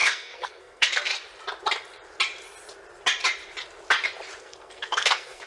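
Mexican spider monkey calls: short, harsh calls repeated irregularly, about once or twice a second.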